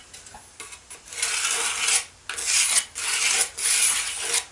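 Pencil scratching along a metal level used as a straightedge, drawing a line on a hand-planed white ash board in several strokes of about a second each.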